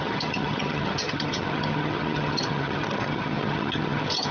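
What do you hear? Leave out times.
Wrench on the alternator's mounting bolts.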